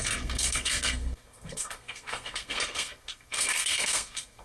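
Plastic wrap on a package of ground beef crinkling and crackling in quick runs of small crackles as it is torn open and handled, thickest in the first second and again near the end. A low background hum cuts off about one and a half seconds in.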